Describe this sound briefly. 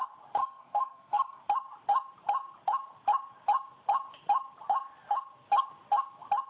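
White-breasted waterhen calling.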